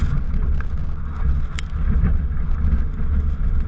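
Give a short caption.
Car driving fast on a gravel road, heard from a camera mounted low on its side by the front wheel: heavy wind buffeting on the microphone over tyre noise on the gravel, with sharp ticks of small stones flicked against the body.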